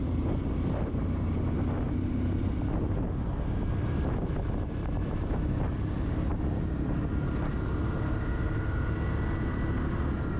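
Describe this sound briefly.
Bajaj Pulsar 150's single-cylinder engine running steadily on the move, with heavy wind noise on the microphone.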